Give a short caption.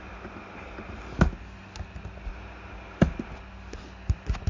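Keystrokes on a computer keyboard: irregular, short clicks of uneven loudness.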